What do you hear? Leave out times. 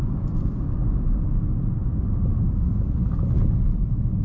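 2009 Porsche Panamera Turbo's 4.8-litre twin-turbo V8 and road noise while the car is driven at a steady pace: a continuous low rumble with no big revs.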